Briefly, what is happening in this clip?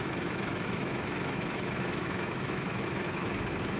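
Fire pumper truck's engine running steadily, a constant drone that does not rise or fall.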